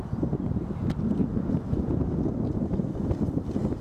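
Wind buffeting the camera microphone: a steady low rumbling noise, with one faint click about a second in.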